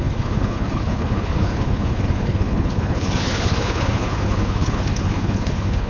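Steady low drone of an engine running, pulsing evenly, with a brief hiss about three seconds in.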